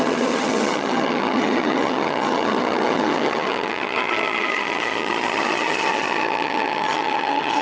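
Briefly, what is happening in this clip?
Gwangju Metro Line 1 electric train running into an underground station.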